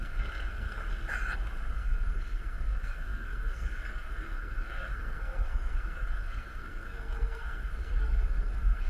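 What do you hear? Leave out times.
Kayak on open water: a steady low rumble of wind and water on the microphone.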